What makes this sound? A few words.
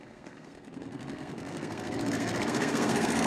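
motorboat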